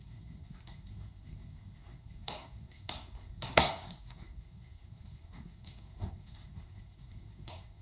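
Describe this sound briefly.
Split logs burning in a wood stove.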